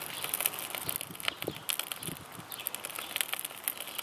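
Wood fire crackling in a steel fire pit as the kindling and split logs catch: faint, irregular small pops and ticks over a soft hiss.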